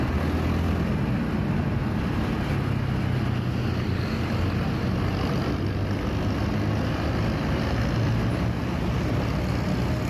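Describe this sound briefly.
City street traffic heard from a moving vehicle: steady engine and road rumble from jeepneys, motorcycles and buses.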